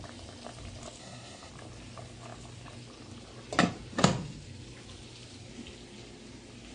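A pot of sweet potatoes boiling on the stove, a steady bubbling hiss. About three and a half seconds in there are two sharp clanks close together.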